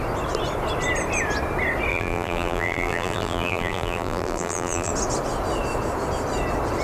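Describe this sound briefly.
Steady distant rumble of an Airbus A380's four jet engines as the airliner climbs away after takeoff, with small birds chirping and twittering close by throughout.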